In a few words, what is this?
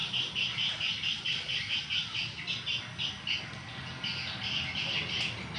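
animal call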